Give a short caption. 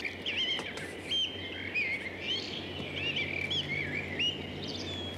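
Birdsong: a quick, continuous string of short chirping notes that swoop up and down.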